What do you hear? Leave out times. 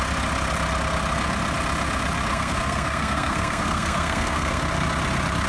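Yanmar HS2000 sugarcane harvester's diesel engine running steadily, getting gradually louder.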